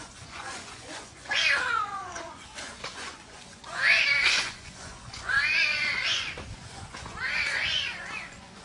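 Kitten crying out in distress while being harassed by monkeys: about five long, loud meows a second or two apart, the first falling in pitch.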